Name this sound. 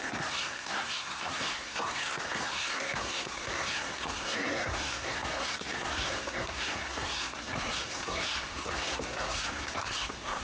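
footsteps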